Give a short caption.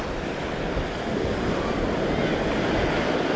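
Small waves washing onto a sandy beach, with wind buffeting the microphone.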